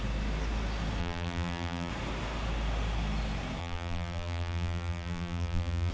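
Steady deep outdoor rumble with a hiss above it, swelling briefly about four and a half seconds in.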